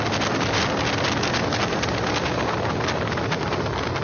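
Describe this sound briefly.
Motorcycle engine running at a steady cruising pace while riding, with wind rushing over the microphone.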